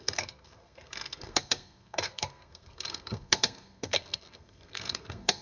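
Torque wrench on the wheel's lug bolts, giving short clusters of sharp metallic clicks about once a second as the bolts are brought to final torque of 105 to 110 foot-pounds.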